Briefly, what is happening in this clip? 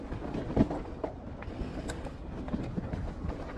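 Mountain bike riding over a dirt trail: a steady rumble of knobbly tyres on dirt and leaf litter, with the bike rattling and sharp knocks as it rolls over bumps and roots, about half a dozen standing out.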